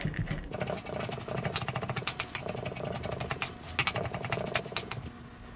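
Chef's knife chopping pecans on a plastic cutting board: rapid, uneven knocks of the blade against the board, several a second. They stop abruptly just before the end.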